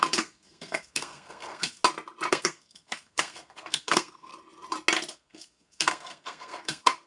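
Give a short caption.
Tech Deck fingerboard clattering on a desk and a plastic quarter-pipe ramp: many sharp clicks and clacks of the small wheels, trucks and deck knocking and landing.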